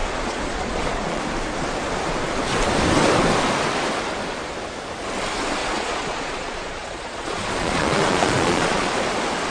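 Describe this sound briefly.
Sea surf.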